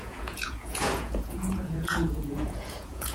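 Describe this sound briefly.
A person chewing a mouthful of food close to the microphone, with soft wet smacks and scattered small clicks.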